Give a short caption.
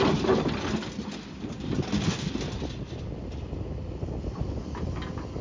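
Kobelco hydraulic excavator's diesel engine running steadily, with the steel bucket scraping and knocking against a broken concrete slab and rubble.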